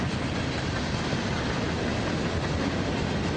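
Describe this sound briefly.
A mixed freight train's boxcars, tank cars and covered hoppers rolling past: a steady, loud rolling noise of steel wheels on the rails.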